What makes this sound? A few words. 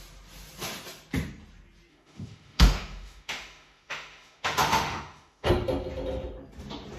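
knocking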